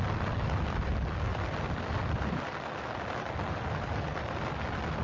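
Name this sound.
rain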